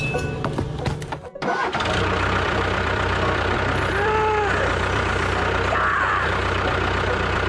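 A few sharp wooden clicks and knocks as sticks clatter onto a log pile. About a second in, a steady tractor engine running sound starts with a low hum, and briefly swells twice as the little tractor pulls its loaded trolley through sand.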